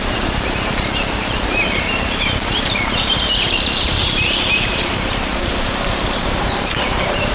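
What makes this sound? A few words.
birds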